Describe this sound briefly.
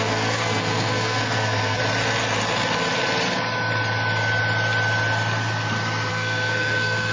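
Neato Botvac D7 robot vacuum running.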